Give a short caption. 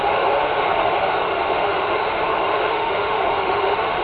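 AnyTone AT-6666 CB radio receiving single sideband on channel 38: a steady hiss of band static from its speaker, with no clear voice coming through.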